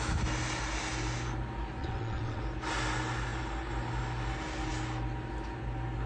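A person blowing on a hot spoonful of peach dessert to cool it: an airy hiss of breath for the first second and a half and again from about three seconds in, with a low knock just after the start. A steady low hum sits underneath.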